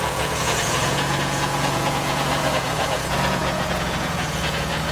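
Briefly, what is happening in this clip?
UAZ off-roader's engine running steadily under load as it tries to pull out of deep mud, its pitch wavering a little.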